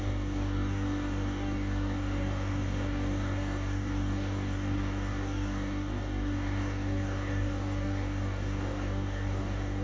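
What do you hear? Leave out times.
John Deere 1025R compact tractor's three-cylinder diesel engine running steadily.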